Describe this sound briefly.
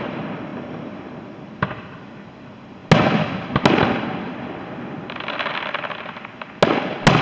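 Aerial firework shells bursting.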